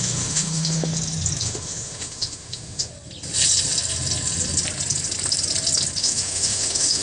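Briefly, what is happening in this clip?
Twig fire burning in a clay stove under a wok, a steady hiss with many small crackles.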